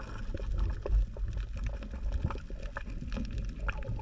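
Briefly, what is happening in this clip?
Water sloshing and gurgling around a camera held underwater, over a steady low rumble, with several sharp knocks along the way.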